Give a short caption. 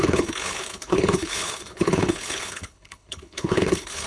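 A few light clicks of handling.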